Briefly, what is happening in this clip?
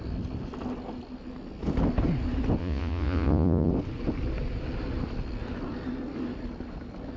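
Canyon Spectral mountain bike descending a dirt flow trail: tyres rolling and skidding over packed dirt with wind rushing over the camera microphone.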